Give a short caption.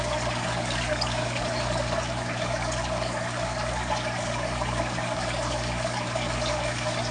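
Aquarium water circulation.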